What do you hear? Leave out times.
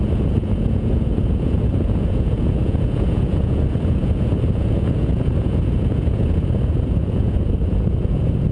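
A 2003 Honda Accord Type S at track speed with aftermarket intake and duplex exhaust, heard from a camera outside the driver's window: a steady rush of wind and road noise.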